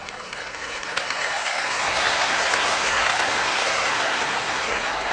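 Audience applauding: scattered claps at first, swelling into full applause about two seconds in and then holding.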